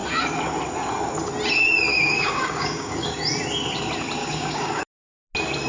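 A songbird sings clear whistled notes over a steady high insect drone. About one and a half seconds in comes a held note that drops sharply in pitch, followed by a few shorter, higher notes. Near the end the sound cuts out completely for about half a second.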